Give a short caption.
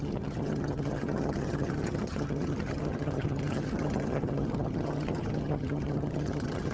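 Steady wind rush on the microphone of a mountain bike riding fast downhill, over the noise of its tyres on a gravel and dirt track.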